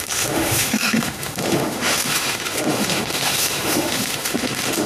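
Light, irregular clicks and rustling of young macaques picking rice and snack crumbs off plastic and china plates, with a short louder rustle about a second in.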